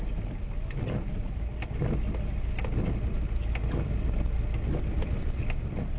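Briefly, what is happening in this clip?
A vehicle driving slowly over a muddy, flood-washed road, heard from inside the cab: a steady low engine and road rumble with many irregular small knocks and patters.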